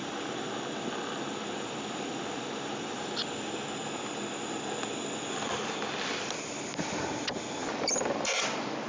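DC TIG welding arc in argon hissing steadily during brazing, with the amperage backed off as heat builds at the end of the bead. It stops a little past halfway, and a few sharp clicks and a short clatter of handling follow.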